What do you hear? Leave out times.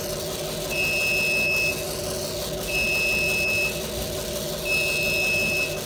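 Continuous inkjet printer running with a steady hum from its ink system, while its alarm buzzer beeps.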